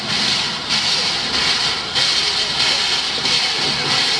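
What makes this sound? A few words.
steam locomotive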